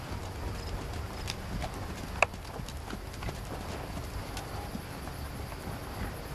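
Hoofbeats of a chestnut mare trotting on a sand arena, soft and irregular, with one sharp click about two seconds in.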